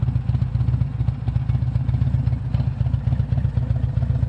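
Motorcycle engine running at a steady cruise: an even low rumble of fast exhaust pulses over road and wind noise.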